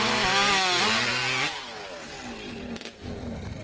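Modified racing chainsaw (hot saw) at full throttle cutting through a log, its pitch sagging and recovering under load. About halfway through it is shut off and winds down, falling in pitch.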